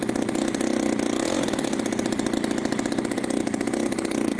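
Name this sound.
model airplane engine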